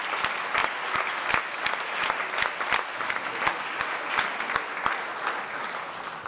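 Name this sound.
audience applause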